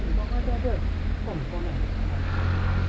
湳仔溝溪, 復興路二段, Daxi Dist. - In the stream
In the stream, Tourists, Traffic sound